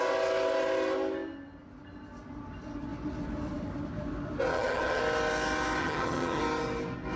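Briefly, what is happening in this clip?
CSX freight locomotive's air horn sounding a multi-note chord for a grade crossing.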